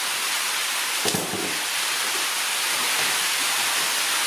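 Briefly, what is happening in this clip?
Steady rushing hiss with no rhythm or pitch.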